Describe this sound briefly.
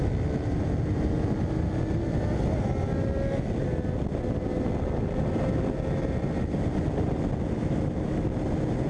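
Motorcycle engine under hard acceleration.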